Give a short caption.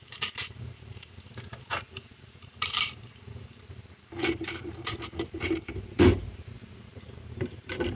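Scattered small clicks and taps of hand work: metal screws and an Allen key knocking against a plastic fan and a 3D-printed plastic housing as the fan is screwed on.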